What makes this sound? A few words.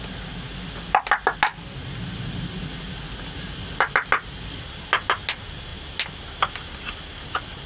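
wooden blocks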